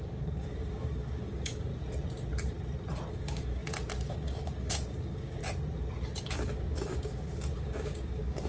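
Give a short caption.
Someone chewing and biting a crunchy snack close to the microphone: irregular small crunches and clicks over a low steady hum.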